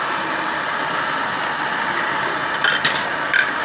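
Steady hiss of two gas torches burning on a rifle-case annealing machine as .308 brass cases are annealed. A light metallic click comes at the very start, and two sharp metallic clinks come near the end.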